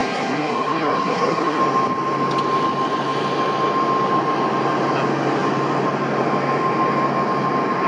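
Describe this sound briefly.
A CRJ-700 regional jet's twin rear-mounted GE CF34-8C turbofans running at takeoff power as it rolls down the runway and lifts off.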